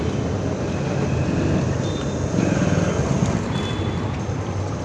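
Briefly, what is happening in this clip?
Street ambience: a steady hum of road traffic.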